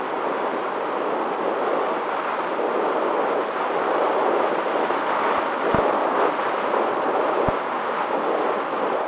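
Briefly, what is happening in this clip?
Steady rush of wind over the onboard camera microphone of a long-range FPV drone in flight, even and unbroken, with a faint steady hum underneath.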